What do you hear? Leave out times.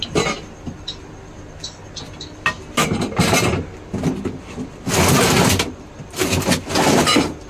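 Clutter being shifted by hand.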